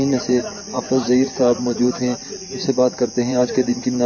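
A man speaking, over a steady high hiss.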